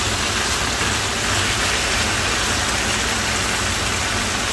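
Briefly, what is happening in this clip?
Salmon steaks sizzling in a nonstick frying pan: a steady hiss of pan-frying as the pieces brown.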